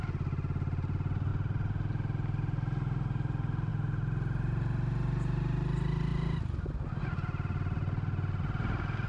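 Motorcycle engine running steadily as the bike rides along, with a brief dip in the engine note about six and a half seconds in.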